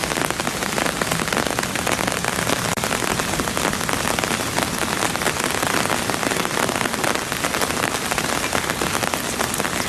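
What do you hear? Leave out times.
Steady rain falling and pattering on a surface, with many individual drops ticking close by.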